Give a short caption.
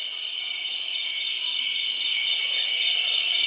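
Recorded jungle ambience of crickets and insects chirring in a steady, high, shimmering buzz that fades in and grows louder.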